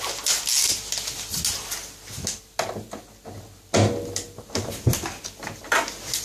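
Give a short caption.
Hand tools and gloved hands working on the heater element at the bottom of an Electra 17054E washing machine's plastic tub as it is being removed: irregular knocks, clanks and scrapes.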